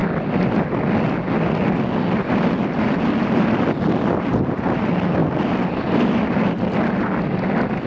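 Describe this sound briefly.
Helmet-camera sound of a downhill mountain bike ridden fast over a dry, loose dirt trail: steady wind rush on the microphone with tyres scrubbing over the dirt and the bike clattering over bumps throughout.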